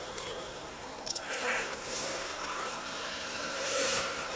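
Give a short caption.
High-revving 4000kv brushless motor of an RC boat on a 3S battery.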